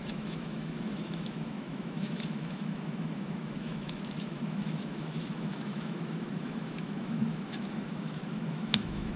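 Rubber-gloved fingers handling and turning corroded Mugen heptagon wheel nuts: faint scattered scratching and light clicks, with a sharper click near the end, over a low steady hum.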